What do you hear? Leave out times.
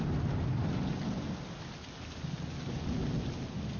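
Thunderstorm: steady rain pattering.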